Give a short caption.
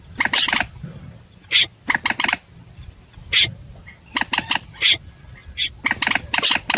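Looped bird-lure recording of Mandar (common moorhen) and Berkik (snipe) calls.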